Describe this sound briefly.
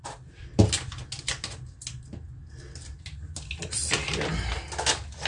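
Small packet of energy pills being handled and torn open by hand.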